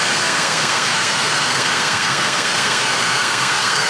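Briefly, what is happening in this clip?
F-22 Raptor's twin Pratt & Whitney F119 turbofan engines running, a loud jet rush with a high whine that falls slowly in pitch.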